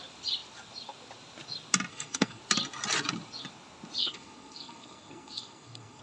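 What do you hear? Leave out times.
Wire frying skimmer clinking and scraping against an aluminium wok as fried papads are scooped from hot oil.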